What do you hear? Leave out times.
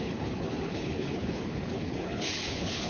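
Passenger train running, heard from inside the coach: a steady rumble of wheels on rails with rapid clickety-clack over the rail joints.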